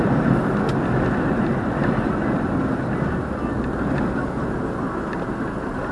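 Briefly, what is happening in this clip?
Steady road and engine noise inside a moving car, as picked up by a dashcam microphone, getting slowly quieter.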